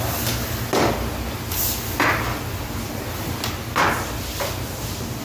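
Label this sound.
garden hose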